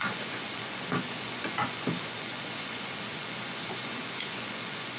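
A few short, sharp clicks at irregular intervals over a quiet room: the loudest right at the start, three or four more within the next two seconds, and a faint one later.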